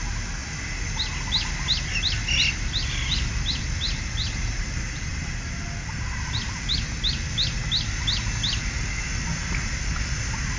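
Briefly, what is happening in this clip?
Birds calling.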